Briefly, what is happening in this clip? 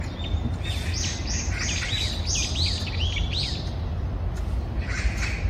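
Several wild birds chirping and calling in the trees, in clusters of quick high notes.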